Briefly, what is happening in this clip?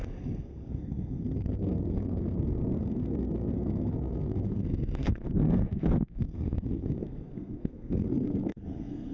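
Sea surf and water sloshing around a handheld camera at the waterline, a steady low rumbling wash with wind buffeting the microphone. A few sudden loud splashes break through.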